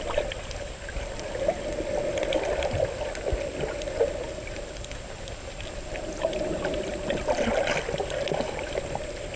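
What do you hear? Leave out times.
Muffled underwater sound picked up by a camera in a waterproof housing: an uneven burble of moving water, with scattered sharp clicks and a faint steady high whine.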